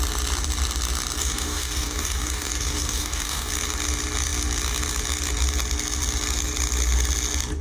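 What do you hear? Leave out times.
Electric arc welding.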